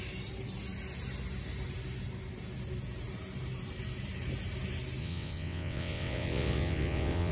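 Freight cars of a passing train rolling by with a steady low rumble of wheels on rail. From about two-thirds of the way in, a CSX diesel locomotive's engine grows louder as it approaches.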